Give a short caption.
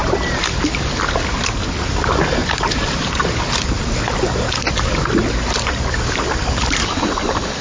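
Kayak paddle strokes: the blades dip and splash.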